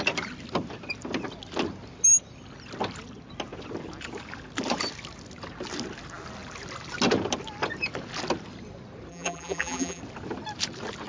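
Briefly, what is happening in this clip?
Rowing boat pulled with wooden oars.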